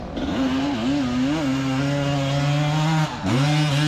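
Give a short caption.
Engine of an off-road hill-climb machine revving hard under load.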